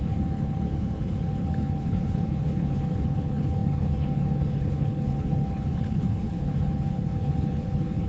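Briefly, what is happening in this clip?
Cabin noise of a Boeing 777-300ER climbing after takeoff: the steady rumble of its GE90 engines and the airflow, with a steady whine of several tones over it.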